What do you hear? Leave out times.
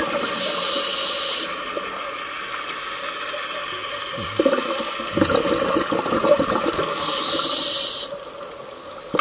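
Scuba diver breathing through a regulator.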